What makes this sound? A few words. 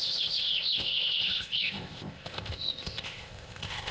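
bird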